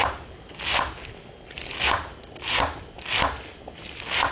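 Chef's knife chopping beet greens on a wooden cutting board: six strokes at a steady pace, each ending in a crisp knock of the blade on the board.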